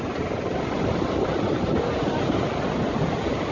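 Surf breaking on the shore with wind on the microphone, and a tractor engine running underneath as it hauls a fishing boat up the beach by rope.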